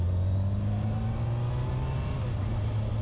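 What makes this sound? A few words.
motorcycle engine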